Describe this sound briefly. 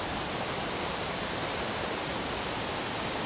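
Waterfall: a steady, even rush of falling water that fills the whole sound.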